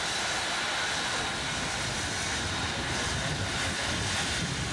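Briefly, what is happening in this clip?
Eurocopter EC135 helicopter running on the ground with its main rotor turning: a steady turbine whine over rotor and engine noise.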